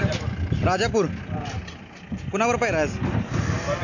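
Voices speaking over a steady low rumble, most likely a vehicle engine.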